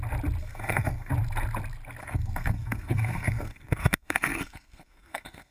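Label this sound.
kayak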